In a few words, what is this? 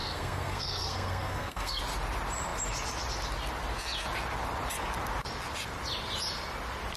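bird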